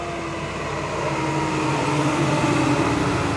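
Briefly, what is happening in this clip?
Trucks and vans driving past one after another, engines running over tyre noise.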